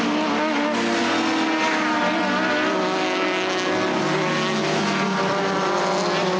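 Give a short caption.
Several 2-litre Super Touring racing cars, among them a Volvo S40, running hard at racing speed, their engines revving and overlapping with pitch rising and falling through the gears.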